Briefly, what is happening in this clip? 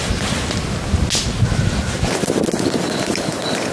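Fresh wild mushroom being torn apart by hand on a wooden board: small crisp snaps and crackles.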